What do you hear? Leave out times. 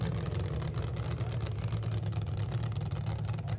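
Jet engine of a jet-powered drag car running steadily with a deep rumble.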